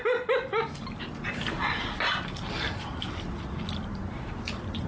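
Dog yipping four times in quick succession, then faint clicks.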